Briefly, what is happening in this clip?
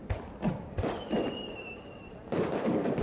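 Aerial firework shells bursting.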